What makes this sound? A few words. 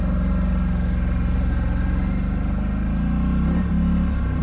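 ATV engine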